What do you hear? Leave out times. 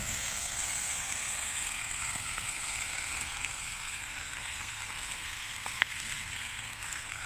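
Beef steak and garlic cloves sizzling on a ridged grill pan over a wood fire: a steady frying hiss with a few sharp pops.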